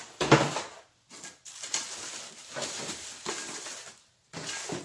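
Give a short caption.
Cardboard packing and plastic wrap rustling and crinkling as cookware is unpacked.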